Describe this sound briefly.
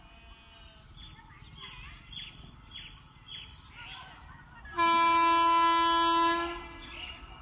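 An approaching train's horn sounding two steady single-pitch blasts.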